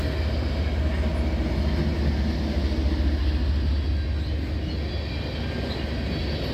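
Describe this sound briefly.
Freight train of covered grain hopper cars rolling past close by: a steady rumble and clatter of steel wheels on the rails.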